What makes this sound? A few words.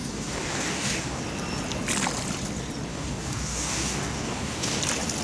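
waves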